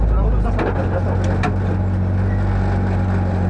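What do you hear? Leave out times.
Rally car engine heard from inside the cabin, running at steady high revs with a few brief breaks.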